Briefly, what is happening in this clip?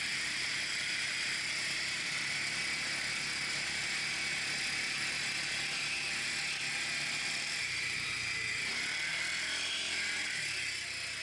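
Arctic Cat ATV engine running steadily under way across sand, heard close from the handlebars.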